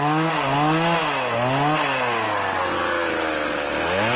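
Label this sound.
chainsaw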